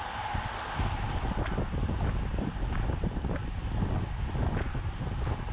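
Wind rushing over the microphone of a camera on a racing bicycle at speed, with a steady low rumble and a scatter of short clicks.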